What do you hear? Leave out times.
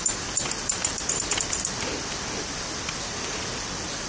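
Dog's metal collar tags clinking in light, quick clicks as its neck and head are scratched.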